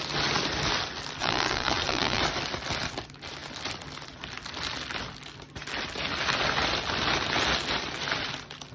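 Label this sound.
cellophane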